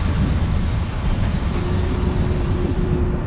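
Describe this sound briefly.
Passenger train running along the track, heard from inside the carriage: a steady, low rumble of wheels on rails.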